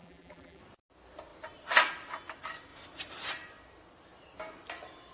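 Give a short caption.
Sheet-metal cover of a DVR recorder being slid off and handled: a run of metallic clatters and knocks.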